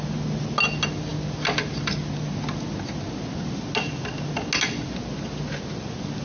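About half a dozen sharp metallic clicks and clinks, irregularly spaced, as a 19 mm wrench is worked on a brass fitting threaded into the engine block, over a faint steady low hum.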